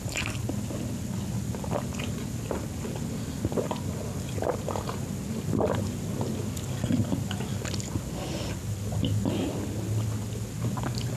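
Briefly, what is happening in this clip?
Close-miked eating.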